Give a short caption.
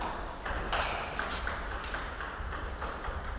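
Table tennis rally.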